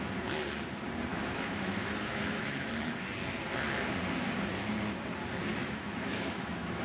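Dirt bike engines racing in a 250-class motocross main, their note rising and falling as the bikes rev, with a few brief louder swells.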